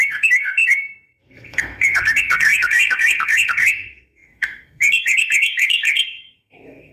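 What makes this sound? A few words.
bulbul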